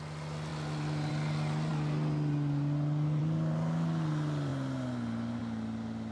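An off-road 4x4's engine running hard under load on a snowy climb as the vehicle passes close by. The engine note swells to its loudest midway, then drops in pitch over the last few seconds as it pulls away.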